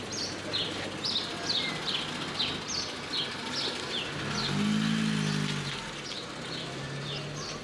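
Small birds chirping over and over, two or three short falling chirps a second. A car passes on the street, its engine loudest about five seconds in.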